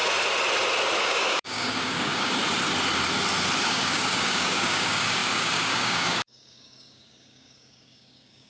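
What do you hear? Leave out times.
John Deere 9620RX four-track tractor pulling a cultivator: its diesel engine runs under steady load with the noise of its rubber tracks, growing a little louder as it comes nearer.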